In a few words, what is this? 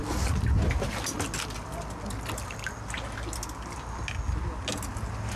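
fish splashing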